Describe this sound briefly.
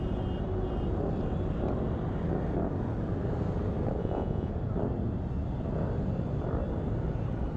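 Many motorcycle engines running together in a mass ride, revving up and down over a steady engine din.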